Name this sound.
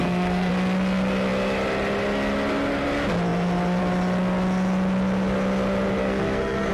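race car engine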